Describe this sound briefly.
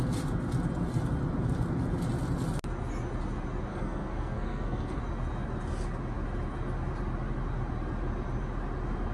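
Steady low drone of cabin noise aboard an Airbus A380 in cruise: engine and airflow noise heard inside the cabin.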